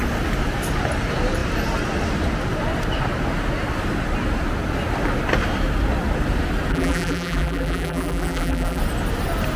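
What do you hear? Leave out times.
City street traffic.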